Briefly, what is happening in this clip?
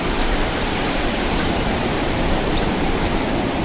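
Ocean surf washing up over wet sand with waves breaking just beyond: a steady rush of water, with a few faint crackling ticks.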